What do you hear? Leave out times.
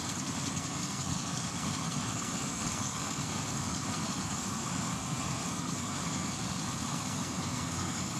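Small tracked rice combine harvester running steadily while it cuts and threshes rice, its engine and machinery giving a constant, unbroken drone.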